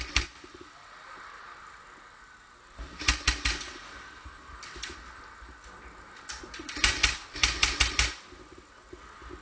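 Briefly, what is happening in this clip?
Airsoft electric rifle firing three rapid full-auto bursts, each a fast string of sharp clicks.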